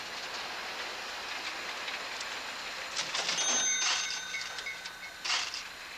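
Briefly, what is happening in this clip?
Old mechanical cash register being rung up: a clatter of keys and works.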